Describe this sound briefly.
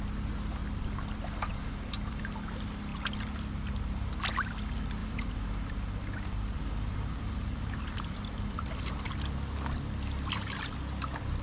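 Running river water, with a thin steady high tone throughout and scattered sharp clicks and taps.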